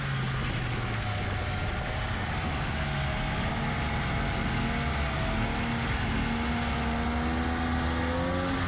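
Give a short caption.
Polaris XCR triple snowmobile's two-stroke three-cylinder engine running under way, its pitch rising and falling as the throttle is worked.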